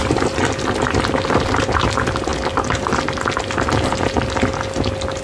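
Pork and chicken adobo in coconut-milk sauce simmering in a pan, bubbling faintly with many small irregular pops, while a wooden spatula stirs it; the dish is cooked through. A faint steady hum runs underneath.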